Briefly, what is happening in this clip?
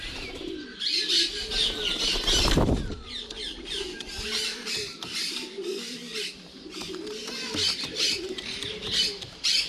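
Racing pigeons cooing continuously at the loft, with frequent wing flaps and clatters as they land and move about on the roof.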